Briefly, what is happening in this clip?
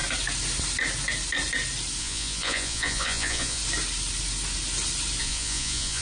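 A metal spoon stirring hot rice coffee in a glass tumbler, clinking irregularly against the glass in runs with short pauses, over a steady hiss.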